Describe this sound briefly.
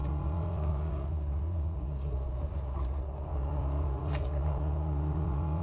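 Alfa Romeo Alfetta's four-cylinder engine, heard from inside the cabin while it is driven hard through an autocross course. The revs climb and fall back several times with the gear changes and corners, and there are a few sharp clicks.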